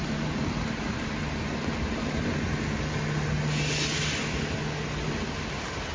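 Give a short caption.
A heavy vehicle's engine idling with a steady low hum on a rainy street, with rain falling on an umbrella.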